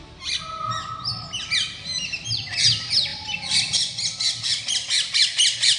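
Birds chirping: many short, quick, falling chirps that start about half a second in and grow thicker and busier toward the end, like a dawn chorus.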